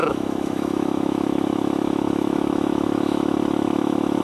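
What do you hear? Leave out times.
Kawasaki D-Tracker 150's single-cylinder four-stroke engine under way.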